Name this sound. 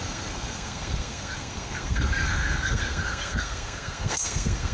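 golf club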